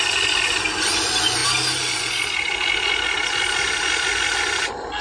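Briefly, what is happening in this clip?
Electric gear motors of a radio-controlled toy excavator whining as it works the boom, swings and drives its tracks, the pitch changing with each movement and stopping for a moment now and then.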